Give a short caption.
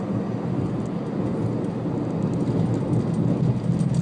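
Car engine and tyre noise from inside a moving car.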